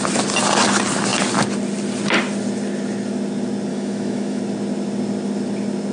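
Hands rummaging in a small woven cosmetic bag: light rustling and handling noises, then one sharp click a little after two seconds as a product is knocked or picked up. After that it is quiet, with a steady low hum.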